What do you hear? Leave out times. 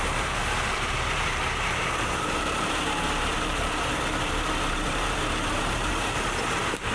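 Converted school bus engine running steadily at low speed, a continuous low rumble heard from inside the bus cab.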